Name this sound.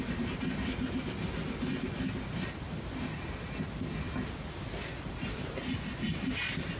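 pencil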